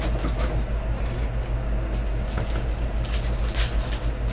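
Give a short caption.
Foil trading-card pack wrappers crinkling and rustling as packs are lifted out of the box and one is opened in the hands.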